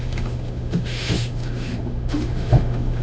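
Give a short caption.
Mostly quiet, with a few faint, brief rustles and swishes of cardstock being moved and pressed down on a cutting mat, over a steady low hum.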